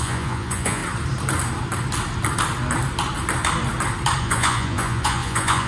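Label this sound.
table tennis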